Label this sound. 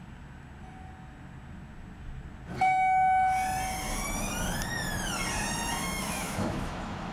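siren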